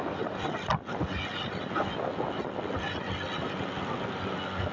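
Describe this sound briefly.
Steady road and engine noise from a moving vehicle travelling along a paved road.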